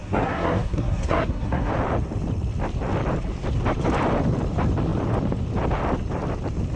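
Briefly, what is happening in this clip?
Wind buffeting an action camera's microphone as a Whyte G-170 mountain bike rides down a loose dirt and gravel trail, with tyres crunching and irregular knocks and rattles as the bike goes over bumps and stones.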